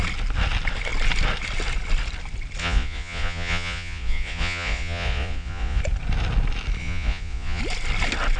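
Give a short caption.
Wind rumbling on the microphone and water sloshing against a kayak hull, with scattered clicks and knocks of rod and spinning reel handling as a hooked striped bass is reeled in.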